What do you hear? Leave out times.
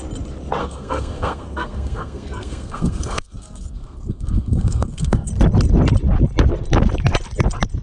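Golden retriever panting in quick, rhythmic breaths right at a chest-harness-mounted GoPro, mixed with low thumps and rubbing as it moves.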